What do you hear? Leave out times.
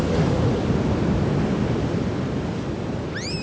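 Ocean surf: a wave breaking on the beach.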